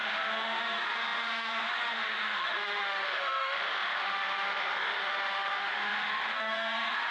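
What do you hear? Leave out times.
Citroën C2 R2 Max rally car's four-cylinder engine, heard from inside the cabin, driven hard.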